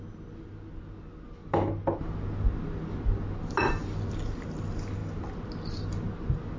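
Sharp knocks of a cup or jug against a glass bowl, the loudest about one and a half seconds in and again about three and a half seconds in, with a few lighter taps between. After the second knock comes a faint pour of hot water onto dry couscous.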